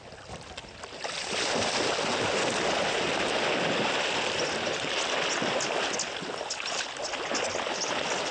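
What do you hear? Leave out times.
A hippo surging through a shallow waterhole.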